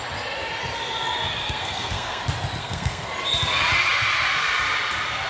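Echoing gym noise: volleyballs thumping on a hardwood floor and being struck, many short thuds in quick succession. Voices swell about three and a half seconds in.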